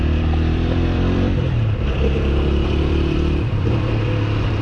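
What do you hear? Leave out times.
TVS Apache 160 4V's single-cylinder engine running as the motorcycle rides along, with wind and road noise.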